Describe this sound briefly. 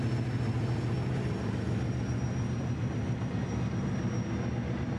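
Class 56 diesel locomotive passing at the head of a freight train, its Ruston-Paxman sixteen-cylinder engine running under load with a deep steady drone.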